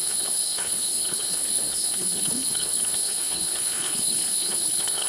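Crickets and other night insects trilling steadily: a continuous high drone with a pulsing chirp over it. A faint sharp crack near the end fits the leopard crunching bones.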